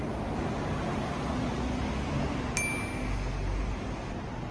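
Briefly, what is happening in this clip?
City street traffic noise with a steady rumble.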